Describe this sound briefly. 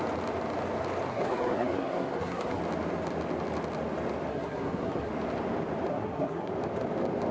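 Cabin noise of a Saab 340B: the steady drone of its twin General Electric CT7 turboprops and propellers on short final.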